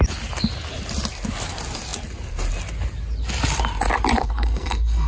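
Kitchen knife cutting through the stem of a head of leaf lettuce at ground level: a few sharp crunches about three and a half seconds in, and one more shortly after.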